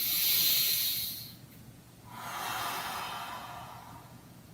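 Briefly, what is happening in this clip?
A man's slow, audible yoga breathing, paced with a raising and opening arm movement.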